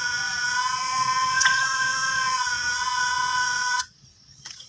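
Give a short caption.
Home-built PAC electric fish stunner whining while it is powered into the water.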